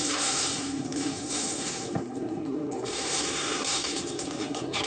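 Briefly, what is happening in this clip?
Metal clanks, knocks and rattles of lawn equipment being handled and loaded onto a utility trailer.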